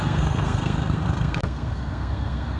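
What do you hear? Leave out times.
Road traffic: cars and motorbikes passing by, a low rumble that swells and fades several times.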